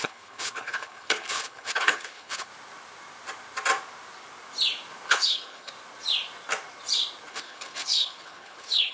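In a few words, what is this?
knife whittling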